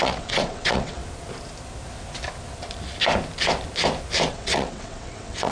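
Serrated knife shredding a head of iceberg lettuce on a cutting board: crisp cutting strokes, about three a second, in two runs with a pause of about two seconds between them.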